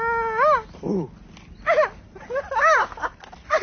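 An animal calling several times in high-pitched, drawn-out cries: two of about half a second each in the first second, then three shorter calls that rise and fall.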